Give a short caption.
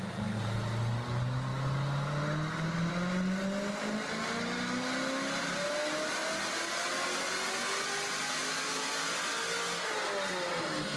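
Chevrolet Corvette's V8 pulling up through the revs under load on a chassis dyno.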